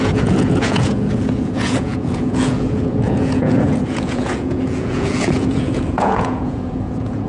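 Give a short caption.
Small plastic reagent bottles being handled and pulled from the foam-lined plastic case of a pH test kit: scraping and rubbing with a few sharp knocks.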